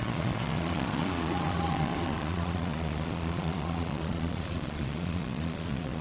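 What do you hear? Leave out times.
Distant jet airliner, an Airbus A320 with CFM56 turbofans, passing overhead.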